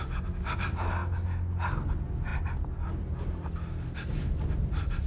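A frightened man's heavy, uneven panting breaths, over a steady low drone.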